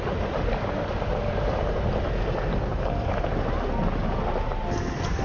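A vehicle on the move, a steady rumble with wind buffeting the microphone.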